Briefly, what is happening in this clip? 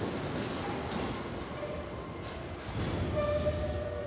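Budd-built R32 subway train pulling into the station: a loud rumble and clatter of wheels on rail.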